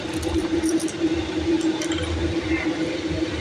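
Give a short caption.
Banana fritters (gulgule) deep-frying in hot oil in a metal kadai, a faint steady sizzle, over a steady low hum.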